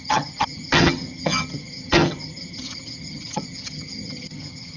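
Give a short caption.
Cleaver chopping on a wooden chopping block.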